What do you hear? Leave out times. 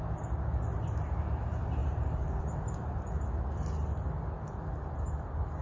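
Many brief, high-pitched small-bird chirps scattered over a steady low background rumble.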